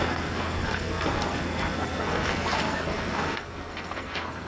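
Water splashing and slapping against a sailboat's hull under way in light wind, with a steady low rumble of wind on the microphone. It drops abruptly to a quieter level about three and a half seconds in.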